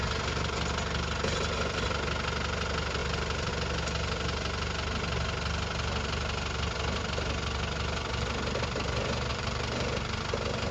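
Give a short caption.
Land Rover Defender 110's engine running steadily while the truck crawls slowly over a rock step.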